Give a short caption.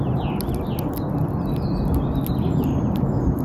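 Small songbirds chirping and twittering in quick, dense runs of short calls.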